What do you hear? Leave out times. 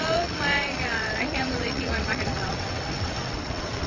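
Wooden roller coaster train rolling out of the station and up the lift hill.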